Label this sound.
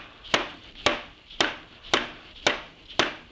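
rubber mallet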